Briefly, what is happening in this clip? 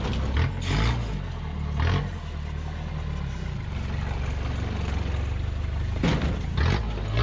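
Modified Toyota Hilux rock crawler's engine running under load as it climbs a rock ledge, revved in many short blips over a steady low drone.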